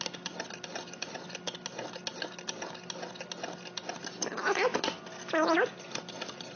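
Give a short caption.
Lansky extra-fine hone stone stroked along a clamped steel knife edge: a faint, steady run of short scraping strokes.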